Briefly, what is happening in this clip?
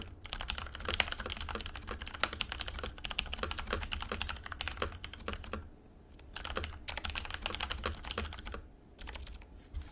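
Typing on a Filco Majestouch 2 tenkeyless mechanical keyboard fitted with lubed, stickered 67 g Cherry MX Clear tactile switches, lubed Costar stabilizers and dye-sub PBT keycaps.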